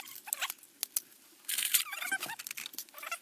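Caulk gun pushing sealant out of its tube: sharp clicks from the gun and short squeaky squelches as the sealant comes out of the nozzle.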